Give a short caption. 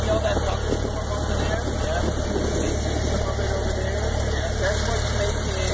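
Piston engine of a high-wing light aircraft running at low taxi power, a steady low drone heard from inside the cabin.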